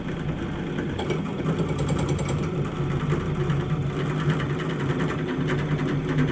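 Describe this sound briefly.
Electric drill switched on suddenly and running steadily with a low hum, drilling a hole into solid steel.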